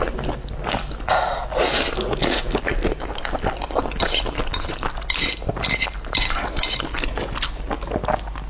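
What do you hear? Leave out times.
Close-miked slurping and chewing of saucy stir-fried instant noodles, full of wet mouth clicks and smacks.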